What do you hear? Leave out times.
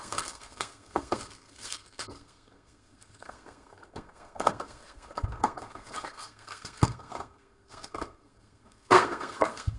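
Foil wrappers of Panini Elite Extra Edition baseball card packs being torn open and crinkled by hand, in crackly clusters with quieter pauses, and the cards inside handled and shuffled.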